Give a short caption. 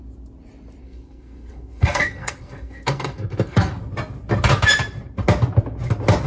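Scattered metallic clicks, taps and rattles of a hand tool and screws as an electric oven's bake element is screwed back onto its mounting bracket inside the metal oven cavity.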